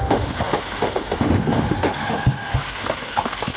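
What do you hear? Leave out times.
Fireworks display: a dense run of shell bursts and crackling, with many bangs and crackles in quick succession throughout.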